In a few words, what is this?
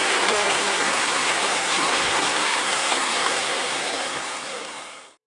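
stream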